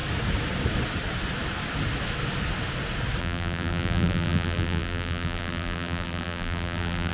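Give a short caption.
Heavy rain hissing steadily.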